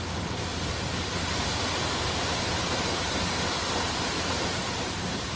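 Steady rush of falling water from a waterfall of Nunobiki Falls, an even roar that swells slightly in the middle.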